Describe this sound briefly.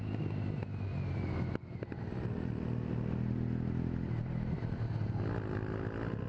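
A Honda CBR125R's small single-cylinder engine running steadily at road speed.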